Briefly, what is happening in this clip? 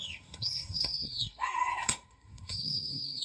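A person's loud, shrill whistling: about eight long whistles, some held steady and others wavering, most dropping in pitch as they end.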